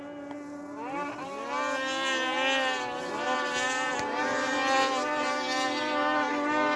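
A vehicle horn held in one long steady note, while from about a second in several engines rev up and down over it.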